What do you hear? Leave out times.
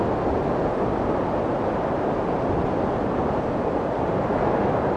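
Steady rushing white noise with slow, gentle swells in loudness and no pitched hum or distinct events.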